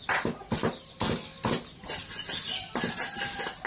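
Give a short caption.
Stone ulekan pestle knocking and grinding in a shallow cobek mortar, crushing chillies and bawang into a spice paste.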